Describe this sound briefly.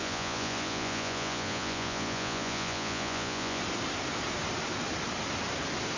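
Victoria Falls, the Zambezi River's water plunging into the gorge, rushing: a loud, steady, even hiss of falling water that never changes.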